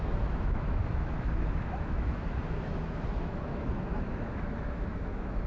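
Jet engine noise from a Boeing 787-8's Rolls-Royce Trent 1000 turbofans as the airliner climbs away after take-off: a steady, deep rushing rumble that slowly fades, losing its higher hiss about halfway through.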